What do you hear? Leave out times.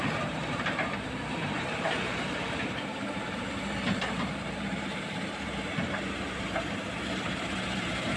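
Kobelco hydraulic excavator's diesel engine running steadily under load as it digs and swings, with several sharp clatters of rock and soil dropping into a dump truck's steel bed.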